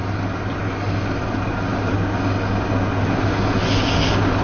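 Steady electric fan hum from a kitchen appliance, with a brief hiss about four seconds in.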